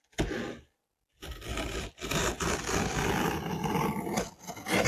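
Open scissor blade drawn along the packing tape on a cardboard box, slitting the tape with a long scraping, tearing sound. A short scrape comes just after the start, and a sharp click about four and a half seconds in.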